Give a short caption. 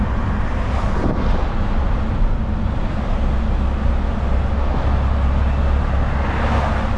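Renault refuse truck's diesel engine running while driving, heard from inside the cab, with steady tyre noise on a wet road.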